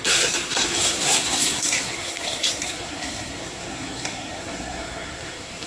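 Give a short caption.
Railway level-crossing barrier booms lowering: a faint steady whine runs while the booms swing down and stops as they reach horizontal.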